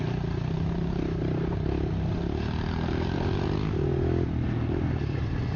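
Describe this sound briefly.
Pit bike engines running along a dirt trail, the rider's own bike loudest and close, its pitch rising and falling as the throttle opens and closes, with some rattle from the bikes over the rough ground.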